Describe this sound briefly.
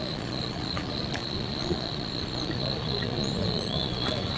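Crickets giving a steady, high trill, with scattered short sharp clicks of chopsticks tapping an aluminium tray.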